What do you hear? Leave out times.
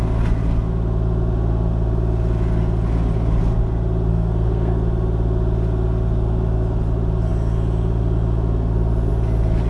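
Kubota KX-040 mini excavator's diesel engine running steadily at working speed, driving a Brush Hound FX-26 hydraulic mulcher head, with scattered short crackles and knocks as brush and small suckers are chewed up.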